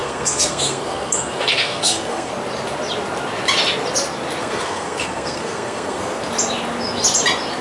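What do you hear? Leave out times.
A flock of saffron finches feeding on the ground, giving short, sharp chirps in scattered bursts.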